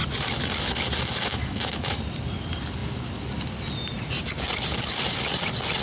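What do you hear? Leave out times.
Modified spine of a carbon-steel Morakniv Classic knife scraped down a ferrocerium rod in bursts of quick strokes, striking sparks onto wood shavings to light a fire.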